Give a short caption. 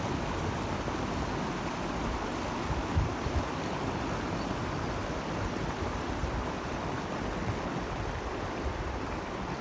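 River water rushing steadily over a low concrete weir, white water pouring down the spillway.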